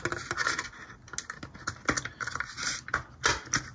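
Hard plastic clicks and rubbing from an HO-scale Life-Like Proto model locomotive's shell being pressed and worked onto its chassis by hand. The clicks are scattered, and the sharpest comes about three and a half seconds in.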